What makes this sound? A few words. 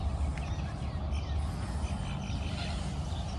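bird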